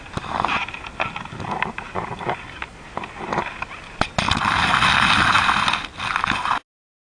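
Taped camera and fiber pulling assembly dragging through a conduit: scraping and rubbing against the conduit wall with scattered clicks and knocks. A sharp knock comes about four seconds in, followed by louder, steadier scraping that cuts off abruptly near the end.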